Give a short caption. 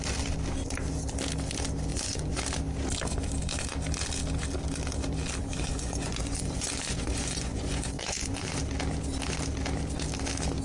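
Hands crushing soft reformed blocks of dyed gym chalk in loose chalk powder: a steady run of sharp crackles and crunches with soft powdery crumbling.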